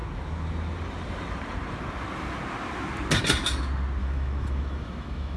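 Renfe Cercanías commuter train running, heard from inside the carriage as a steady low rumble. A quick run of several sharp clacks comes about halfway through.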